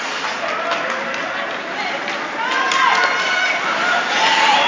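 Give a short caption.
Ice hockey play in a rink.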